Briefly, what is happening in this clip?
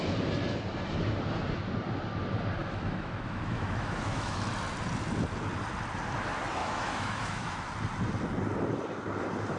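Boeing 777 jet airliner on final approach flying past.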